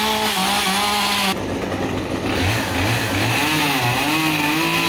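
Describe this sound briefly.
Gas chainsaw running and cutting at the crown of a palm tree, its engine revving up and down again and again as the throttle is worked and the chain bites.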